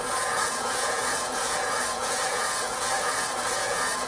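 A metal lathe headstock casting being rubbed back and forth by hand over coarse 40-grit sandpaper on a flat glass plate: a steady, loud scraping grind as its base is sanded flat.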